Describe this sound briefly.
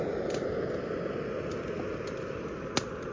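A cooking flame hisses steadily under a camp pot.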